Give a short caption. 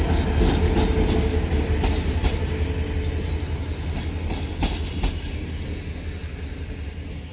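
Romanian Class 64 diesel locomotive hauling a passenger train past at low speed.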